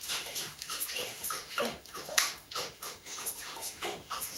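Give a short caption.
Puppies eating soft wet food from a plate.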